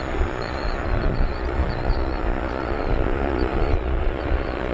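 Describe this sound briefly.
Boeing 777 twin-engine jetliner taxiing at low power: a steady rushing jet-engine noise over a low, fluttering rumble.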